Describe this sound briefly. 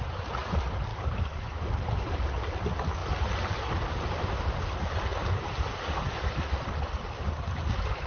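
Small waves of a lake lapping and splashing over a stony shore, steady throughout, with gusty wind rumbling on the microphone.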